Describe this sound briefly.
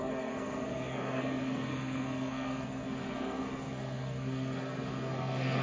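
De Havilland Canada Dash 8-400 turboprop airliner climbing out overhead: the steady drone of its two PW150A turboprop engines and six-blade propellers grows louder as it approaches and passes, with a low propeller hum.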